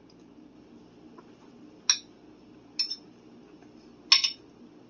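A metal fork clinking against a plate three times, about a second apart, while food is scooped up to eat.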